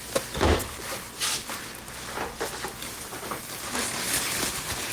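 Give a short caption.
Handling noises from wiping ink out of an Epson 8550 printer's print-head area with paper towel: soft rubbing and scattered light plastic clicks.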